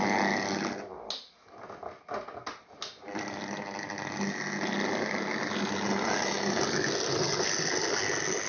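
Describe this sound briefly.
Hornby OO-gauge model trains running on the track: a steady rattle of small wheels over the rails and points with the hum of the electric motors.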